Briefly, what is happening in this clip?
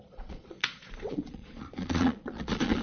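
Pumpkin being carved by hand: irregular scraping and cutting strokes with small knocks as a blade works through the rind and cut pieces are pushed out.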